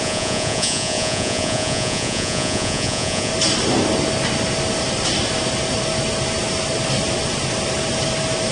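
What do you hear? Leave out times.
Steady machinery hum with a constant whine, typical of air-handling and ventilation equipment running in a plant room, with a few faint clicks and knocks scattered through it.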